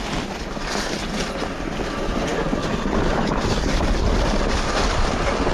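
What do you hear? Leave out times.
Mountain bike riding down a rough trail: steady tyre and wind noise with frequent knocks and rattles from the bike.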